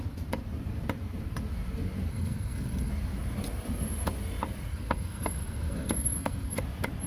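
A cleaver chopping roast meat on a chopping board, a dozen or so sharp knocks at an uneven pace, over a steady low rumble of street traffic.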